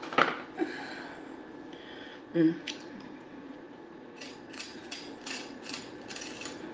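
Cardboard pie sleeve crackling, a soft knock, then crunchy chewing of a Jollibee peach mango pie's crispy fried crust, about three crunches a second through the second half.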